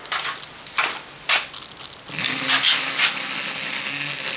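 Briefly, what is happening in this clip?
A few faint clicks.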